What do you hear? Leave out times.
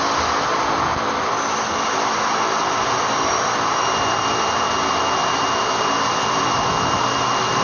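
CNC vertical machining center milling a slot in a metal receiver under flood coolant: a steady machine noise with coolant spray hiss and a thin high whine.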